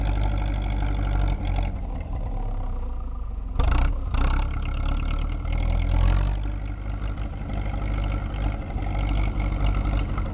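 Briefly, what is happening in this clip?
Ursus C-4011 tractor's two-cylinder diesel engine running while pushing snow with a front blade, loud and close as heard from the driver's seat.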